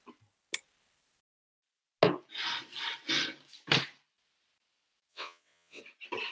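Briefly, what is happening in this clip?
Short bursts of laughter and voice sounds from guests on a video call, cutting in and out with dead silence between, as the call's audio gates open and shut.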